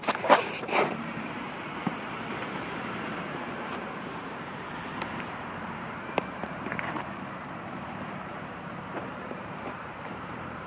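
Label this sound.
car door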